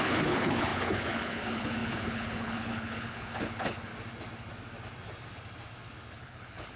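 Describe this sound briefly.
C58 steam locomotive and its train of 12-series passenger coaches passing close by: the engine working under heavy smoke.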